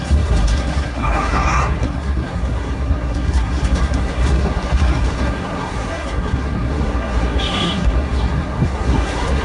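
Ride on an open tourist road train: a steady low rumble of the engine, tyres and wind on the microphone. A horn sounds once for about half a second, about one and a half seconds in, and a brief high-pitched tone comes about seven and a half seconds in.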